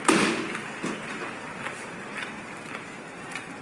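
A thrown cricket bat landing with a loud crash, followed about a second later by a smaller knock, then a few faint clicks.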